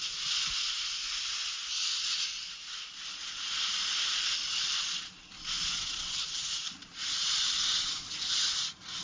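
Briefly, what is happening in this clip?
Skis scraping and hissing over groomed piste snow.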